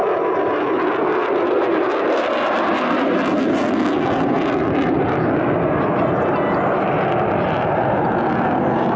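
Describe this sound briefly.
Jet engine of an F-16 Fighting Falcon flying an airshow display overhead: a loud, steady jet roar that rises and falls slightly as the fighter banks and turns.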